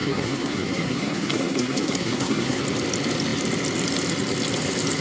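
Hot grease sizzling and crackling in a frying pan as strips of raw bacon are laid in, over a steady low hum.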